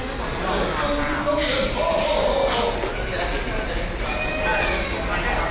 Sitting inside seating area, Shopping street sounds, The sound of the crowd, walking out of the rest area, Binaural recording, Zoom H6+ Soundman OKM II
Hsinchu County, Guanxi Township